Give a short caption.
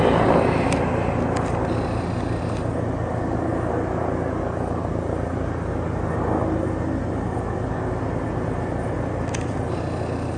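Firefighting helicopter with a bucket slung on a long line, flying low.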